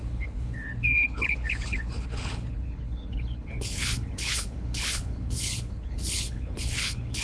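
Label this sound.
trowel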